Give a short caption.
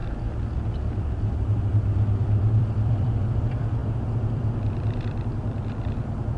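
A car driving at low town speed, heard from inside the cabin: a steady low rumble of engine and road noise.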